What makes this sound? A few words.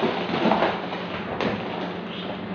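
plastic bag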